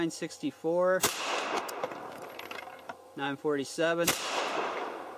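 Two pistol shots from a Beretta 84 Cheetah in .380 ACP, about three seconds apart: one a little over half a second in, the other about four seconds in. Each is a sharp crack followed by a fading echo.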